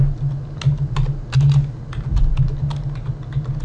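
Typing on a computer keyboard: an irregular run of key clicks as a short line of text is entered.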